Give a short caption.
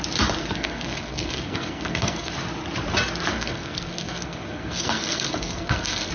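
Metal biryani pots and their lids knocking and clinking as they are handled, with plastic wrapping crinkling.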